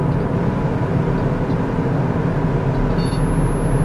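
Ultrasonic transducer with a special resin bonded to it, driven under oscillation control in a bowl of water: a steady low hum and hiss. About three seconds in, a thin high whine comes in and holds.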